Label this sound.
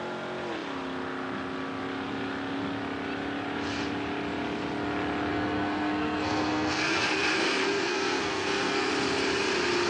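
race car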